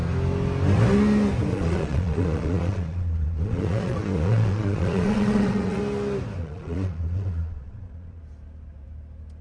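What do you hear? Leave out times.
Side-by-side's engine revving up and easing off again and again as it pushes through deep snow, its pitch rising and falling.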